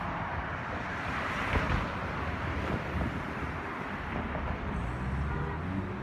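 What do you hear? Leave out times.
Road traffic going by on a street.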